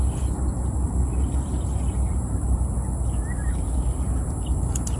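Steady low rumble of wind buffeting the microphone, with a few faint bird chirps.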